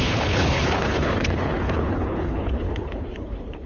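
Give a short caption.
About 5 lb of Tannerite packed in a deer feeder detonating when a rifle bullet hits it.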